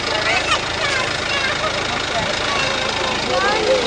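Fire truck engine idling steadily, with faint children's voices and chatter over it.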